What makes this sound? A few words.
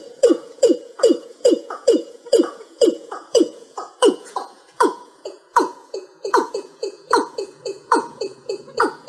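watercock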